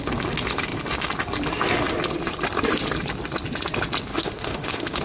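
Thick dried-fig jam boiling in large pots over an open wood fire: a steady run of irregular pops and crackles.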